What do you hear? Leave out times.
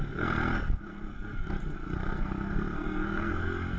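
Dirt bike engine running under changing throttle as it rides a rough trail, its pitch rising and falling repeatedly, with occasional knocks and rattles from the bike.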